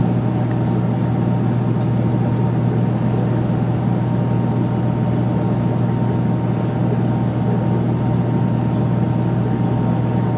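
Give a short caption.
A reef aquarium's pumps running, a steady low electrical hum with a faint even hiss over it.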